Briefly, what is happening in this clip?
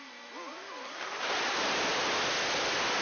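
Loud road and wind noise from a car driving, picked up by a dashcam's built-in microphone.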